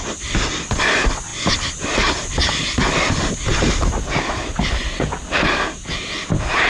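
Running footsteps on a rocky, sandy trail, about two to three strides a second, with the runner's hard breathing between them.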